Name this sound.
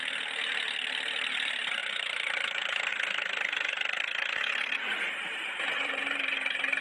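motor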